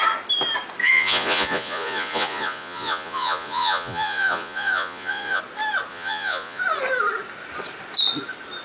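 German shepherd puppies whimpering, played back from a video: an even run of short squeals that fall in pitch, about two a second. A few sharp knocks come about a second in.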